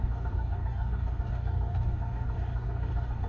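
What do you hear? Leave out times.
Cessna 172's piston engine and propeller running steadily, heard from inside the cabin: a constant low drone with several steady tones above it.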